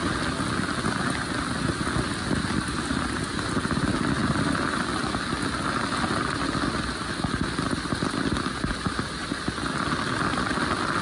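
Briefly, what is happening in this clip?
Heavy rain falling steadily, a dense, even patter of drops on surfaces.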